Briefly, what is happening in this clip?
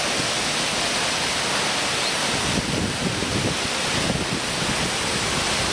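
Waterfall plunging into a narrow rock gorge: a loud, steady rush of falling water.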